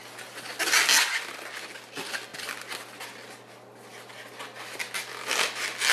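Latex modelling balloons rubbing against hands and each other as they are twisted and shaped, in noisy rustling bursts, loudest about half a second in and again near the end. A steady low electrical hum runs underneath.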